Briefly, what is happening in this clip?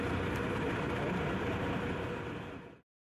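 Fire engine idling with a steady rumble, with indistinct voices over it.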